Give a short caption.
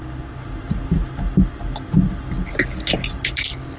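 Gold glitter slime studded with small beads being squished and folded between the fingers: a few soft squelches.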